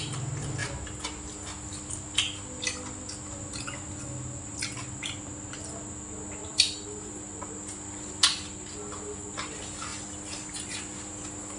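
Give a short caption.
Eating sounds.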